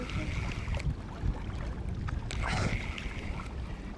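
Small waves lapping at the water's edge, with wind buffeting the microphone and one brief louder noise a little past the middle.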